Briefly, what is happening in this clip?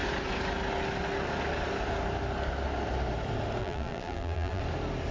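Wind buffeting a handlebar-mounted camera's microphone as a bicycle rides along the road: a loud, steady low rumble.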